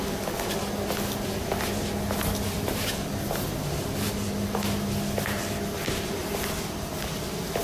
Walking in a museum, concrete floor